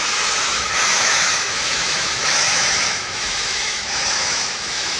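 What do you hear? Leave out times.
LNER K1 steam locomotive 62005 pulling away with a train of coaches, steam hissing over rhythmic exhaust chuffs. The chuffs come closer together and fade as the engine picks up speed and draws off.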